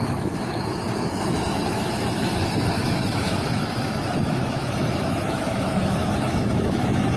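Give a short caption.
Mercedes-Benz coach bus pulling out onto the road and driving away, its engine mixed with steady road-traffic noise.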